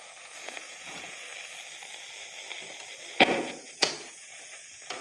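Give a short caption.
Philips Philettina MW/SW transistor radio playing loud, static-laden reception through its speaker.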